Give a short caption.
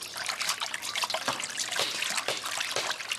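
Hands rubbing and turning cut pieces of baim eel in a steel bowl of water.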